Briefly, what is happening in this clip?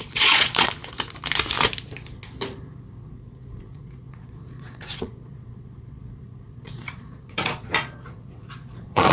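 Pokémon Shining Fates booster pack being torn open.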